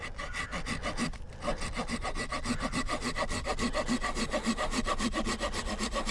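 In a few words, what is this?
hand saw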